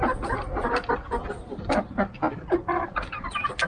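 A flock of Rhode Island Red chickens clucking softly while they feed, with many quick, sharp taps from pecking.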